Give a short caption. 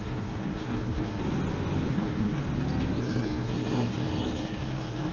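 Interior sound of a MAN NG 363 Lion's City GL articulated city bus under way, its six-cylinder diesel engine running steadily.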